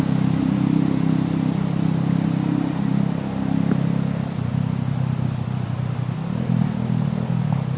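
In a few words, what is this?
engine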